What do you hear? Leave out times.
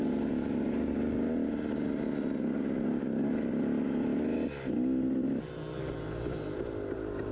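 KTM 300 XC two-stroke single-cylinder dirt bike engine running on a trail, its pitch rising and falling with the throttle.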